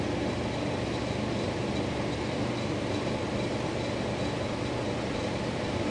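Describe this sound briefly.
Hugger four-blade ceiling fan running steadily, a motor hum under the whoosh of the blades.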